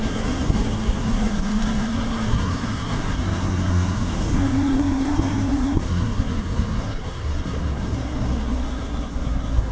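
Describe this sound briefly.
BMW R 1250 GS boxer-twin engine heard from the bike while riding, its revs rising and falling, over a steady rush of wind and road noise.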